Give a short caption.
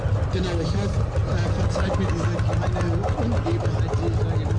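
Lanz Bulldog tractor's single-cylinder two-stroke engine running steadily at low speed, a low, even pulsing beat.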